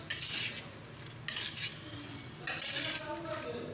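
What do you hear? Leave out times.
A metal utensil scraping and clinking against a stainless steel tray in many short, irregular strokes as cubes of set mango jelly are cut loose and lifted out.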